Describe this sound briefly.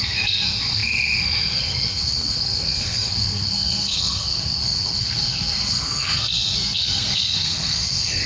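Steady high-pitched drone of forest insects, with short chirps coming and going throughout and a low rumble underneath.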